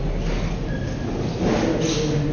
Maastricht, Pays-Bas - Onze-Lieve-Vrouw church
In front of the Onze-Lieve-Vrouw church, it's a cobblestones square. People are discussing quietly. I'm entering in the church and in the chapel, the door grinds, and after I go out. A touristic group is guided. At twelve, the bell is ringing angelus.
Maastricht, Netherlands, 20 October 2018